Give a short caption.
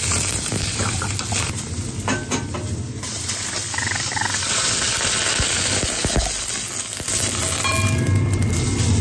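Sliced mushrooms sizzling as they fry in oil in a frying pan, stirred and turned with tongs, with a few sharp clacks of the tongs on the pan over a steady low hum.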